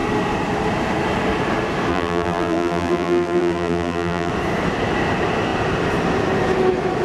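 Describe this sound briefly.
Long Island Rail Road M7 electric multiple-unit train running past on the platform track: a steady rumble of wheels on rail with electric motor whine.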